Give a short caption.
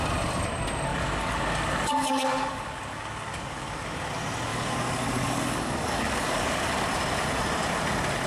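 Fire engine's Detroit Diesel Series 60 running steadily.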